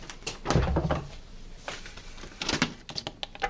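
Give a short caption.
Irregular knocks and clatter.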